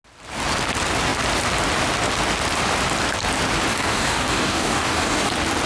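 Steady rain falling, an even hiss with a few scattered drop ticks, starting suddenly out of total silence just under half a second in.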